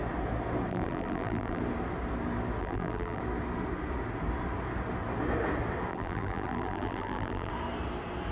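Tokyu 2020 series train's Mitsubishi full-SiC MOSFET VVVF inverter and traction motors, heard from inside the car: a loud whine of stacked tones that step in pitch, over the rumble of wheels on rail, with a brief louder swell about five seconds in. The train is nearing the next station, so the motors are most likely braking.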